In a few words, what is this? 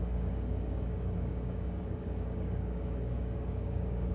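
elevator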